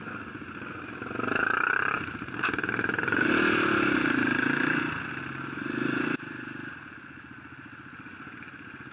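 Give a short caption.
Trail motorcycle engine running as the bike rides off at low speed, revving up in several swells. The loudest rev.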